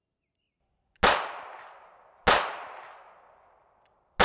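Taurus 856 .38 Special revolver fired three times in double action, the shots about 1.3 and 1.9 seconds apart, each trailing off in a long echo.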